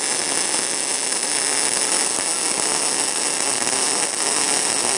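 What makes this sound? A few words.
welding arc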